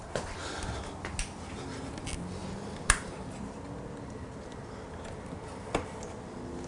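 A few sharp clicks and light taps at irregular moments, the loudest about three seconds in and another near six seconds: the motorcycle's handlebar switch housing and its small parts being handled and fitted.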